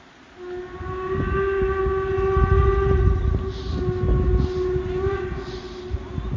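Steam whistle of the Harz narrow-gauge tank locomotive 99 7247 (DR class 99.23–24, 2-10-2T) blowing one long steady blast that starts about half a second in, with a brief dip near the middle, over a low rumble.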